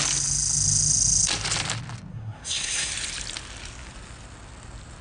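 Lasko box fan's electric motor humming while a metal rod scrapes against its spinning hub, making a harsh, hissing grind that cuts off abruptly about a second in. A shorter, fainter scrape follows a second later, then the sound dies away to a faint background.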